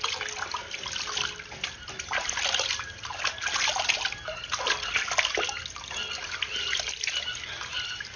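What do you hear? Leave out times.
Water in a basin splashing and pouring as a baby monkey is washed by hand, with water scooped up and poured over it in irregular splashes.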